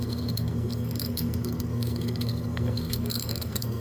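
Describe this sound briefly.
Irregular quick clicks, taps and light scrapes of hands working with kitchen utensils while preparing carrots, sped up to double speed, over a steady low hum.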